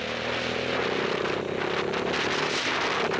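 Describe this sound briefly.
Motorcycle engine heard from on board, revving up and down through the corners as the throttle opens and closes.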